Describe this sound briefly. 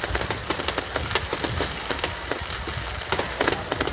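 Rapid-fire starmine fireworks barrage: shells bursting in quick, irregular succession as a dense stream of bangs and crackles.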